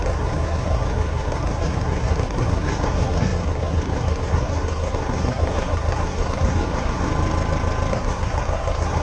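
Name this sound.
dozer engine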